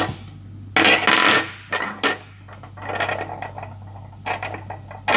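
Steel axle shafts and small parts of an RC crawler axle clinking and clattering as they are handled and set down on a wooden table, with the loudest metallic clink about a second in, then softer handling noises.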